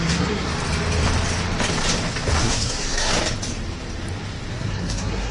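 City bus engine running and road noise heard from inside the cabin as the bus drives along, the engine pitch rising near the end as it accelerates. A louder rush of road noise swells between about one and a half and three and a half seconds in.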